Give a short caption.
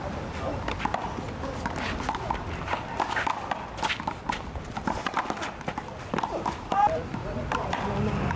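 A small rubber handball being slapped by hand and smacking off the concrete wall and court: sharp hits at irregular intervals, with voices of players and onlookers underneath.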